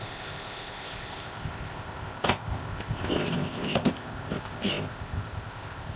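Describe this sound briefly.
Scattered small clicks and light knocks of hands working on a small RC helicopter's rotor head as the main rotor blades are taken off, over a steady background hum.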